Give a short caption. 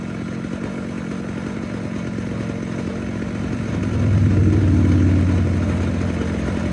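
Chainsaw on an Alaskan chainsaw mill ripping a green ash log: the engine runs under load, its pitch repeatedly dipping and recovering as the chain bites.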